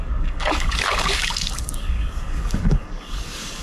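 A hooked fish splashing and thrashing at the water's surface about a second in, while it is being played on a spinning rod. A short dull knock follows near the end.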